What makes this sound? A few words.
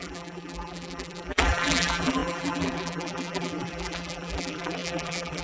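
rain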